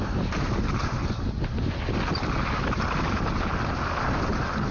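Wind buffeting the microphone and tyre rumble from a mountain bike riding fast downhill on a dirt trail, a loud rough roar that cuts off suddenly near the end.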